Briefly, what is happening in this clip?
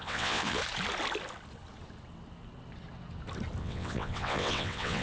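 A hooked paddlefish splashing at the surface beside the boat as it is brought in, in two bursts.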